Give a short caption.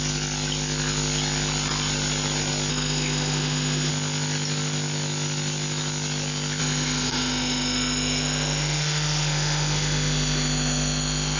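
Steady electrical mains hum, several even tones over a constant hiss, with a few faint scattered ticks.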